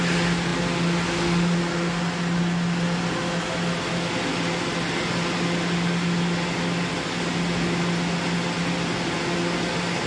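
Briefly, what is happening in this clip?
Subway train moving along an underground station platform: the steady noise of the cars on the rails over a constant low hum.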